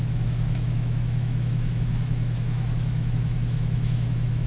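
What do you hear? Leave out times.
Steady low hum in the background.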